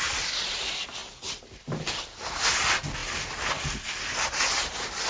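Window frame wiped by hand with a damp sponge or towel, removing cream cleaner: a run of irregular rubbing strokes with brief pauses between them.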